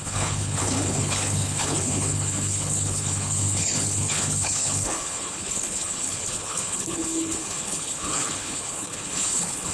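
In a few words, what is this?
frying food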